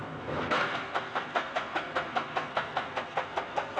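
Electric potato-slicing machine running with a steady motor hum. About a second in, its blade starts cutting a fed potato, making a rhythmic clack about five times a second as each slice is cut.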